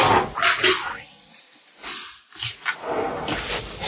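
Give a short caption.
Handling noise from a full-face snorkel mask being pulled on and adjusted: plastic and silicone rubbing against the face and hair.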